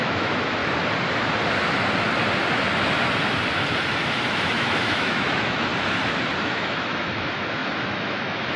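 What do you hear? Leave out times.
Ocean surf breaking and washing up the beach, heard as a steady, unbroken rush of noise.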